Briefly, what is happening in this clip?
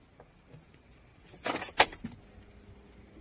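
Hard plastic clicking and rattling as a LINGDU D500 dash cam is pushed and snapped onto its windshield mount by hand.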